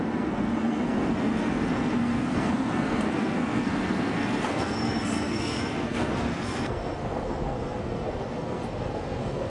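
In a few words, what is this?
diesel locomotive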